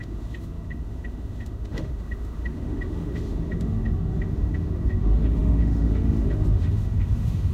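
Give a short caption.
Car cabin on the move: steady road and engine rumble, with the engine note rising and falling a few times as the car pulls away and slows.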